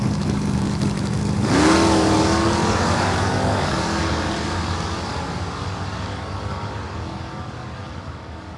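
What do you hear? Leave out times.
A car engine, laid over the picture.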